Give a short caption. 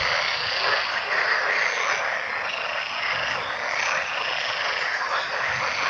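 A chorus of many frogs calling over one another, dense and steady throughout.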